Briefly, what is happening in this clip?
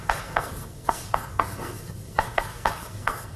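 Chalk writing on a blackboard.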